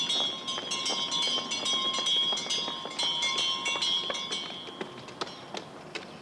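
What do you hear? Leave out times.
A school handbell rung rapidly and without pause.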